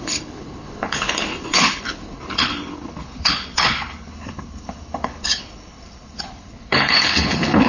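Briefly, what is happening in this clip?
Small metallic clicks and clinks of a screwdriver and fingers working on a disassembled hard drive, with the metal platters and small parts tapping against the drive casing, scattered irregularly.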